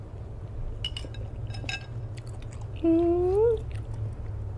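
A woman chewing a mouthful of raw salmon, with small clicks and smacks about one to two seconds in, then a short hummed "mmm" of approval that rises in pitch at its end.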